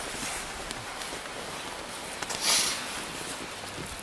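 Wind buffeting the microphone outdoors: a steady hiss with an uneven low rumble, and one short louder hiss about two and a half seconds in.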